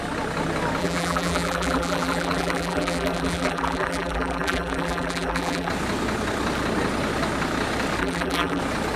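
Tour bus engine idling steadily close by.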